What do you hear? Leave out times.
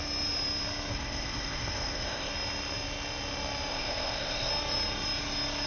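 Align T-REX 450SE V2 electric RC helicopter in flight: its 430XL brushless motor and gear drive give a steady high-pitched whine over the noise of the spinning rotor blades.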